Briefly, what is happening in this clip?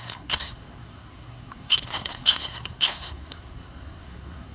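A piece of glass scraped down a keychain ferro rod to throw sparks, in short hissing strokes.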